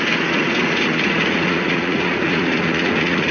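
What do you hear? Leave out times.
Asphalt paving machinery, an asphalt paver and a ride-on road roller, running steadily, heard in several short clips.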